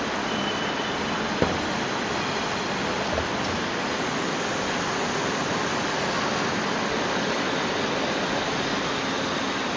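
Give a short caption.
Steady background noise of a railway station, a constant hum and hiss.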